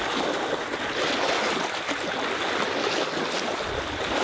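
Steady, loud rushing noise with no clear pitch or rhythm, starting abruptly at the very start.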